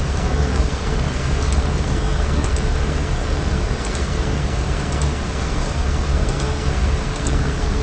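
Computer mouse button clicking faintly, a click or quick double click about once a second, over a steady low room hum.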